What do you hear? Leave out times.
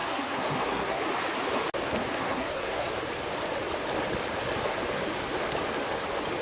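Steady rushing noise of flowing water, with a few short sharp clicks scattered through it.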